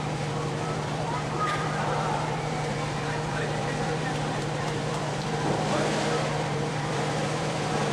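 Audience murmur of many indistinct voices over a steady low hum.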